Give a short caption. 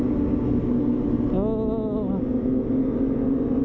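Kawasaki ZX-25R's 249 cc inline-four engine running at steady cruising revs. Its pitch eases down and climbs back a few times as the throttle closes and opens, over a constant low rumble of wind and road.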